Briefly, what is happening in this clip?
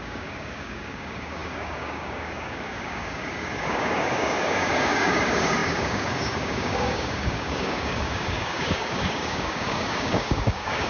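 JR Freight EF66 electric locomotive hauling a container freight train through a station without stopping.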